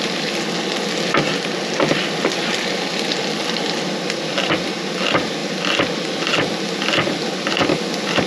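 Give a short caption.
Chef's knife knocking on a wooden cutting board while slicing tomatoes and dicing garlic.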